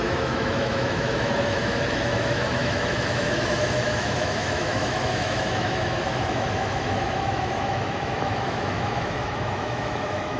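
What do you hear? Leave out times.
JR East E956 ALFA-X Shinkansen test train pulling out of the platform and gathering speed. Its motor whine climbs slowly in pitch over a steady rolling rumble.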